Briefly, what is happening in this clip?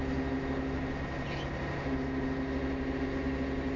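Scania DSC11 diesel engine and Voith D864 automatic gearbox of a Scania CN113 city bus, heard from inside the bus.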